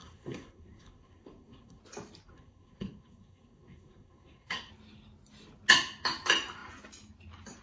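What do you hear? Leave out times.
Metal fork clinking and scraping on a ceramic plate, with scattered small clicks and chewing of people eating.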